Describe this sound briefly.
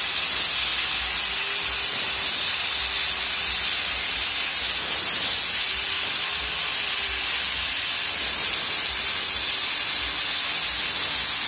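Angle grinder cutting a groove into a brick wall to chase in a water pipe.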